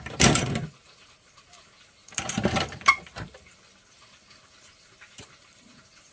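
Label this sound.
spice shaker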